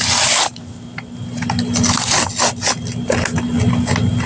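PEZ dispenser packaging being torn and peeled open by hand: a few short rips with rustling and small clicks between them, the loudest rip about half a second in.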